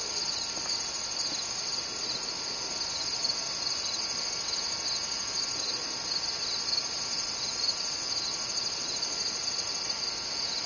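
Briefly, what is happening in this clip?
Dusk chorus of crickets and other insects: steady high-pitched trilling and fast pulsing, several singers overlapping.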